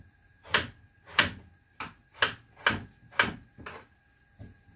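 A kitchen knife chopping on a cutting board: about eight sharp strokes, a little under half a second apart, the last one fainter.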